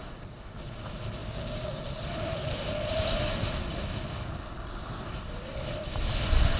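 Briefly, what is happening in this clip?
Wind rushing over the camera's microphone and skis sliding and scraping on groomed snow during a downhill run.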